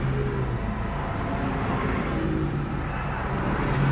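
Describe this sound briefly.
Car engine idling, heard from inside the cabin, with road traffic around it.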